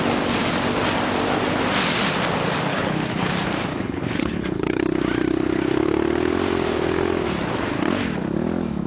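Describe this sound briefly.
Dirt bike engine revving up and down as it is ridden, its pitch rising and falling continually, with scattered sharp clicks and knocks over it.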